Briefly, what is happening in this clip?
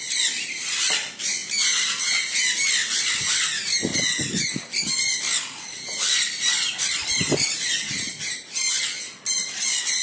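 A flock of sun conures calling all together: a dense, unbroken chorus of shrill squawks and screeches.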